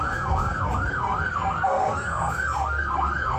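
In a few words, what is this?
siren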